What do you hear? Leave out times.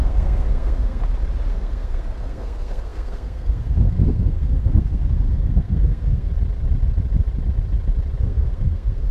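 Wind buffeting the microphone of a car-mounted GoPro while the car is driving, mixed with low road and tyre rumble.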